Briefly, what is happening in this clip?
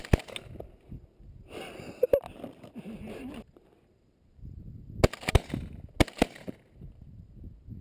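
Shotgun shots from several hunters in a field.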